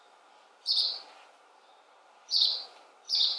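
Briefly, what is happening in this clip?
A bird chirping.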